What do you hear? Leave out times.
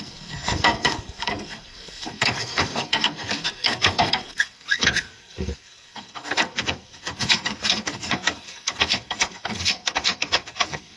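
Ratcheting wrench clicking in quick runs while bolts on a concrete mixer's clutch assembly are turned, with light metal knocks of the tool on the fittings.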